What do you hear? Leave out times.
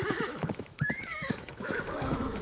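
A horse whinnying in a long quavering neigh over galloping hoofbeats.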